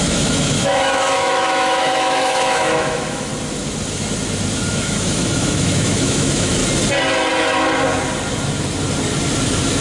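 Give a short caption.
CSX freight locomotive's air horn sounding the grade-crossing signal: two long blasts, a short one and a final long one, over the rumble of the approaching train.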